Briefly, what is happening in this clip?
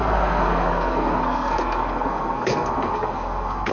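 Cookies knocking on wooden deck boards, a sound meant to call the raccoons to the food.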